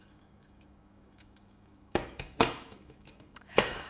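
A quiet stretch, then three sharp clinks about two seconds in, half a second later and near the end, the last the loudest. They come from a metal tablespoon knocking against the glass sugar jar and the ceramic jug as sugar is spooned in.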